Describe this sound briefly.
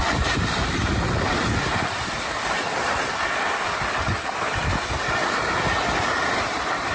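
Skis hissing and scraping steadily over hard-packed groomed snow, two skiers close together, growing louder and softer by turns.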